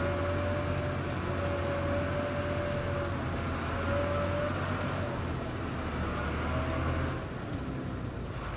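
Bus engine running, heard from inside the cabin as a steady low drone; the drone drops in level about seven seconds in, as the engine eases off. A thin higher whine comes and goes over the first half.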